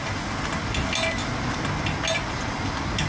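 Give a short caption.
Automatic camphor tablet press running, driven by a 1 HP electric motor.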